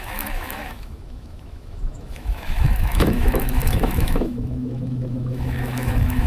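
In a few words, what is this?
trolling motor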